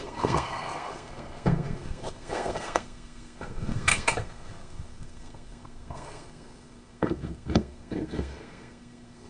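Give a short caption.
Steel parts of a super spacer indexing fixture being handled and fitted on a workbench.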